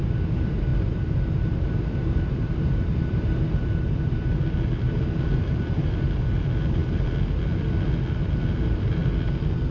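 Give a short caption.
Steady cabin noise of a Boeing 737-800 heard from an over-wing window seat during climb: the low rumble of its CFM56 turbofan engines and rushing air, with a faint steady high whine on top.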